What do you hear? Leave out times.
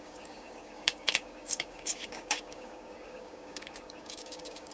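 Small steel parts handled and fitted together by hand: light clicks, taps and scrapes of metal on metal, coming in two scattered clusters, over a faint steady hum.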